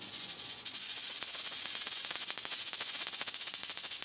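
Electric mosquito racket's charged mesh crackling, a steady hiss with rapid, irregular snaps of sparking: the 'char char' sound of a mosquito stuck in the mesh while the button is held down, which the presenter says wears out the racket's capacitor.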